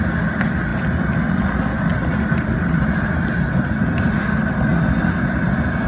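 Steady rushing noise of a gas burner under a brew kettle of hopped wort at the boil, with a few faint ticks.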